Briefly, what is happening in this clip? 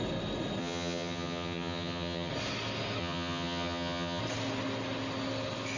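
Hydraulic pump and electric motor of a 400-ton Williams & White bulldozer press running steadily.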